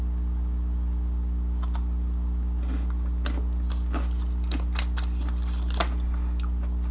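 A person biting into and chewing a Kit Kat wafer bar: a few soft, scattered crunches and mouth clicks, over a steady low hum.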